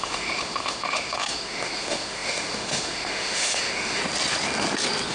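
A hooked billhook blade striking and shaving a wooden stick in irregular sharp clicks, the stick being stripped clean of twigs and thorns. Behind it, a steady high insect buzz and a short chirp repeating about twice a second.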